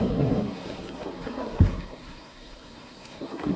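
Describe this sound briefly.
Canoe moving through creek water only a few inches deep.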